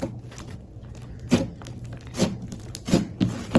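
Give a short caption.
Thick, glossy brown slime being stretched, folded, squeezed and pressed by hand, giving a run of irregular sharp clicks and pops in clusters, with a couple of short pauses.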